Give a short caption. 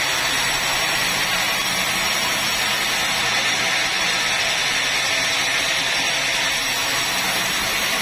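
Sawmill band saw running and cutting red meranti timber into boards. It makes a steady, unbroken machine noise.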